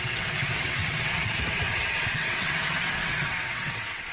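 Model diesel multiple unit running on the layout's track, a steady whirr and rumble from its motor and wheels on the rails that grows a little louder as it passes close and eases off near the end.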